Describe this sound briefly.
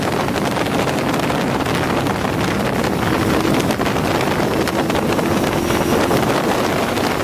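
Sport motorcycle riding at road speed, heard from the rider's seat.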